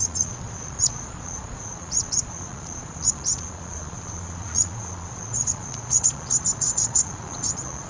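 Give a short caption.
Insects calling: a steady high-pitched trill throughout.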